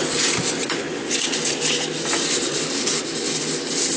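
Baseball trading cards being thumbed through one at a time, their edges sliding and rubbing against each other in a light papery rustle, with a couple of sharper ticks about a second in.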